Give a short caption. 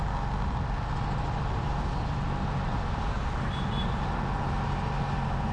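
Steady drone of a moving vehicle's engine, with road and wind noise, at an even speed.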